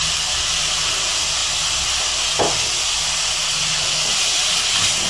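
Ground pork sizzling in a nonstick pan with no oil added, cooking in its own fat, a steady even hiss.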